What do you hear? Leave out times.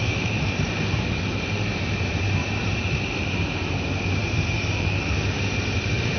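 Steady mechanical hum with a constant high whine over it.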